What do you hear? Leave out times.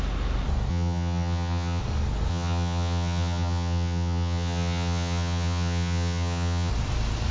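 Mercedes-Benz Actros truck driving, heard from inside the cab: a steady low engine drone under road noise.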